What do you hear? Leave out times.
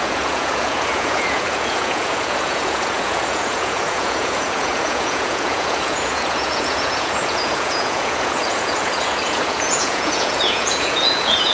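Steady rush of a cascading waterfall and stream.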